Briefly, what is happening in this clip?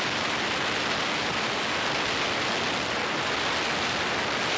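Loud, steady rush of wind buffeting the microphone and road noise from riding at speed, with a faint engine hum underneath.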